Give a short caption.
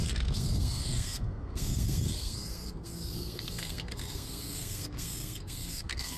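Aerosol spray-paint can hissing in short and longer bursts, broken by brief stops, as black outline lines are sprayed onto a wall.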